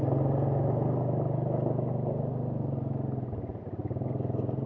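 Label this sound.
RC car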